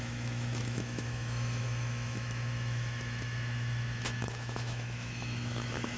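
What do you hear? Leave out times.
American Standard heat pump outdoor unit running in its defrost cycle: a steady electric hum with a high-pitched hiss and whistle on top.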